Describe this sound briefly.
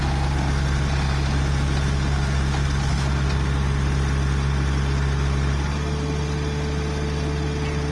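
Heavy diesel engine of a JCB backhoe loader running steadily.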